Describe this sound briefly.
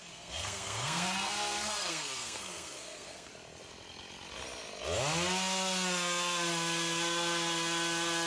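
Two-stroke chainsaw engine revved briefly.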